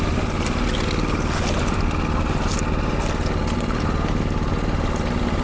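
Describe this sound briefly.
Small boat's engine running steadily, with water sloshing and occasional light splashes and ticks.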